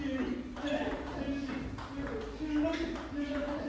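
Table tennis rally: the plastic ball is hit back and forth off rubber-faced paddles and bounces on the table, about six shots in four seconds, with players' voices over it.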